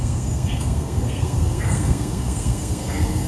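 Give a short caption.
Outdoor field ambience.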